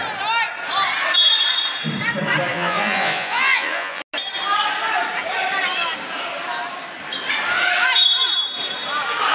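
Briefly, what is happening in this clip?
Basketball game sounds on a covered court: a ball bouncing amid many voices calling out and talking throughout.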